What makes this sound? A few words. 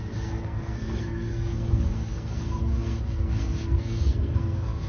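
pencil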